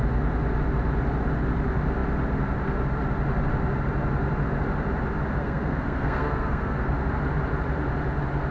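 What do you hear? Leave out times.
A car driving: a steady drone of engine and tyre noise, the engine note rising and falling a little as the speed changes.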